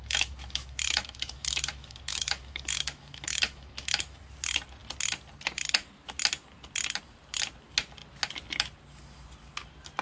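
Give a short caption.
Ratchet clicking in quick runs as a bolt on an outboard's starter motor is backed out, over a steady low hum.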